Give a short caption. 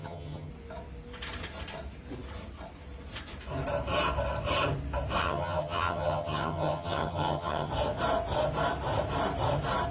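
Hand tools working a jackfruit-wood axe handle.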